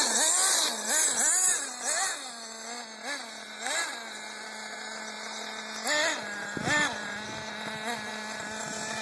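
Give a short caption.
Nitro RC car's small two-stroke glow engine revving up and down in quick repeated bursts as it is driven.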